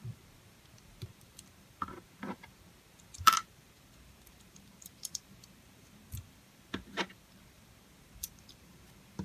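Small Lego plastic pieces clicking and snapping together as a minifigure is put together by hand: scattered sharp clicks, the loudest about three and a half seconds in.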